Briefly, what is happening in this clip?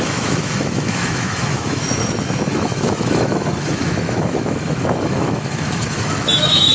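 Steady low rumble of outdoor street noise.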